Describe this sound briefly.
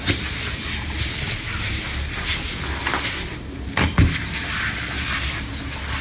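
Cloth rubbing over a glass-ceramic cooktop as it is wiped clean: faint rubbing.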